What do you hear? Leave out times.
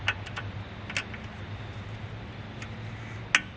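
Hand tools and small steel parts clinking and clicking at irregular intervals as a cap and grease fitting are worked loose on a compact track loader's track idler.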